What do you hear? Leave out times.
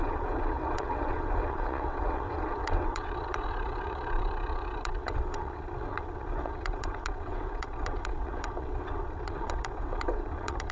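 Steady rolling road noise and wind rush picked up by a camera mounted on a moving vehicle on asphalt. Many small irregular clicks and rattles run through it.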